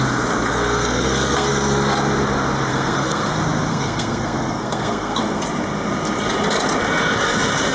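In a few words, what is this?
car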